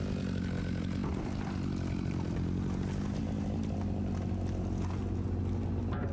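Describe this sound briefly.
Chainsaw revved up and down in repeated quick throttle bursts while felling walnut trees, over the steady run of a diesel machine's engine.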